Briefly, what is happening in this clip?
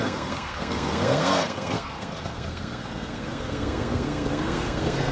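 Enduro dirt bike engines revving hard under load, the pitch wavering up and down as the throttle is worked.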